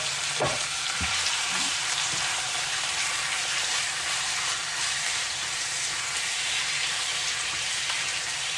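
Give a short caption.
Marinated duck pieces sizzling in hot oil and garlic in a frying pan as they go in and are stirred with chopsticks.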